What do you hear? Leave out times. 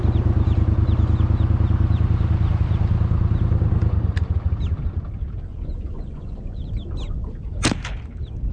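Jon boat's gas outboard motor running.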